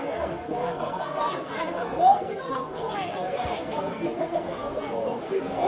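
Several people chattering at once, the voices overlapping too much for words to be made out, with one voice briefly louder about two seconds in.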